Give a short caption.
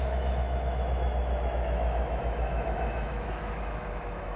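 Norfolk Southern diesel locomotives running light, with no cars, rumbling past and pulling away.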